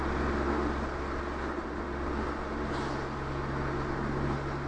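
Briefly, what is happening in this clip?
BMW Z4 roadster's engine running while driving, at fairly steady revs over road and wind noise.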